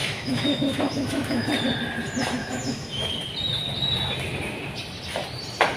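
Kite's water-bottle hummer droning: a low, pulsing, wavering hum, with faint thin high whistling tones above it.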